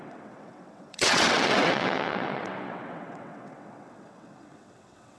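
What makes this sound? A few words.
revolver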